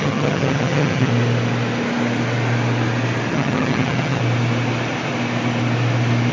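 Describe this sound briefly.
Piper Seneca III's twin turbocharged Continental six-cylinder engines and propellers heard from inside the cockpit in cruise flight.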